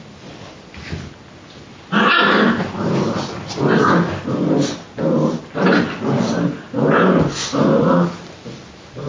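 Six-week-old Rhodesian Ridgeback puppies growling as they play-fight, a run of short growls about every half second beginning a little over one and a half seconds in, the first the loudest.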